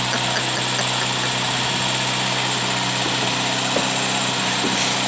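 Austin 1300 Countryman's 1275 cc A-series four-cylinder engine idling steadily, warmed up. A couple of faint knocks come about three and a half and four and a half seconds in.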